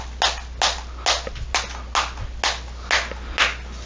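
A can of Kayak Mint dip being packed: the can is tapped sharply over and over, about two taps a second, to pack the tobacco down.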